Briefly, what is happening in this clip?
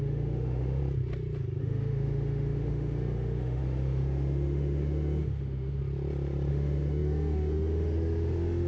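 Yamaha TT-R50E's small single-cylinder four-stroke engine running as the bike is ridden. Its pitch climbs with speed and drops back at each gear change, several times over.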